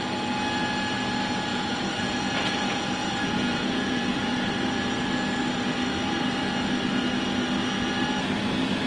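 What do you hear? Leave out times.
Steady whine of aircraft machinery running inside a C-5 Galaxy's cargo hold, several held tones over a rumble.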